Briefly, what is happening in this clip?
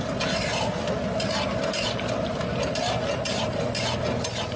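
A spatula stirring and scraping chunks of mutton, tomatoes and whole spices around a karahi while the watery curry boils down, over a steady bubbling sizzle.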